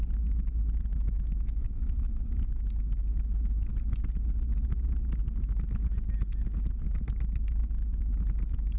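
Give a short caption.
Steady low rumble of the motor vehicle that carries the camera, driving slowly uphill just ahead of the rider.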